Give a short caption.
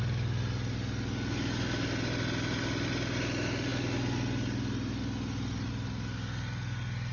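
Husqvarna ride-on mower's Kawasaki FH-series 21 hp V-twin engine running at a steady speed, its loudness swelling and easing.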